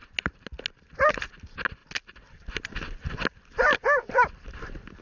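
Hunting dog barking: one bark about a second in, then three quick barks about three and a half seconds in. Between them, crackling and scraping of brush and branches against the dog-mounted camera as the dog runs through undergrowth.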